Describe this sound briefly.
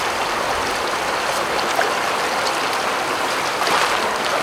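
Steady rushing hiss of water being forced through a Grayl GeoPress purifier cartridge as its press is pushed down.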